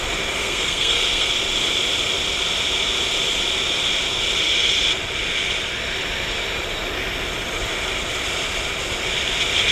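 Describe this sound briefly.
Wind rushing steadily over a skydiver's helmet-mounted camera and its microphone during the descent, a loud, even noise that swells slightly now and then.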